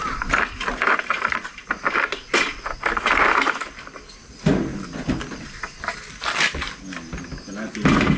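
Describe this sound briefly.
Repeated knocks, clanks and rattles of moving equipment, wooden dollies and a metal frame, being shifted about on asphalt.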